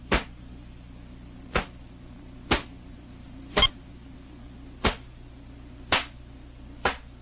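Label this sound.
uniform snap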